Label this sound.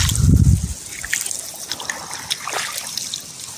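water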